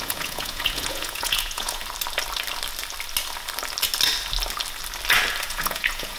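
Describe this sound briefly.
An egg frying in hot olive oil in a cast iron skillet: a steady sizzle and crackle with many small sharp pops.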